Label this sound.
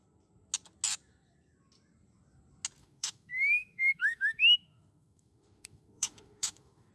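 songbird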